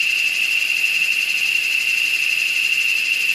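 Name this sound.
insects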